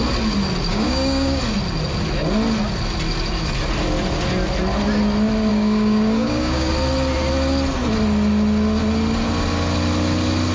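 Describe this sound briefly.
Ford Escort MK2's Cosworth BDG twin-cam four-cylinder rally engine, heard from inside the car, pulling hard through the gears.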